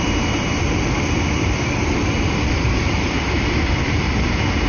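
Steady mechanical drone of an automatic paint-spraying machine for cabinet doors running, with a thin, steady high whistle held throughout.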